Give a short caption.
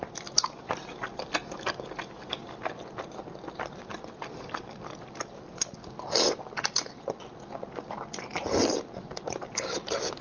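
Close-miked chewing and slurping of thick, chewy sweet potato starch noodles in chili oil: steady wet mouth clicks with a few louder slurps.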